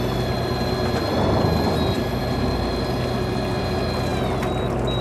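Shimano ForceMaster 2000MK electric reel's motor whining steadily as it winds in line on a hooked red sea bream, its pitch dropping slightly near the end, over the steady hum of the boat's engine.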